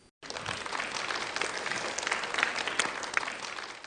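Audience applauding a speaker, starting about half a second in and holding steady.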